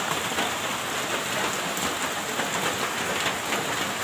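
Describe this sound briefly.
Steady rain falling on wet ground, puddles and leaves: a constant even hiss with a few faint ticks of single drops.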